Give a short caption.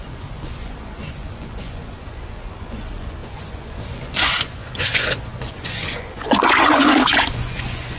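Water poured from a plastic scoop splashing onto dry soil.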